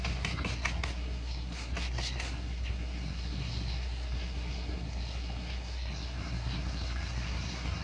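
Hand-held trigger spray bottle spraying soapy water onto a car window glass: a rapid run of about a dozen short sprays that stops about two seconds in. A steady low hum runs underneath.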